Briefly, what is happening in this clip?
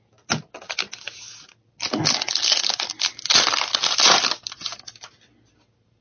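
Trading-card packaging crinkling and tearing as cards are handled: a few light clicks.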